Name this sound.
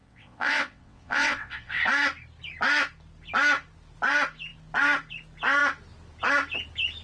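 duck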